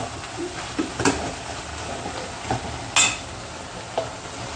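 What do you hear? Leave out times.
A metal ladle stirring steamed vegetables in a metal pot, knocking and scraping against the pot's side. There are a few sharp clanks.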